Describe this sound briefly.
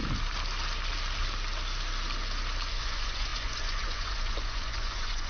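Meat sizzling steadily in a frying pan on a portable camp stove, with a few light clicks of a fork stirring it in the pan.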